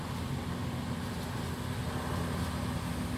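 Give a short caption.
Steady low rumble of road traffic.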